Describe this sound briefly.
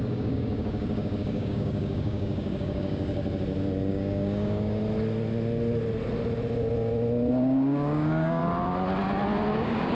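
Yamaha R3's 321 cc parallel-twin engine from the rider's seat: it idles.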